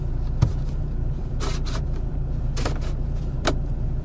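Lada Granta's hazard-light flasher clicking about once a second, the first click the loudest, over the low steady hum of the idling engine.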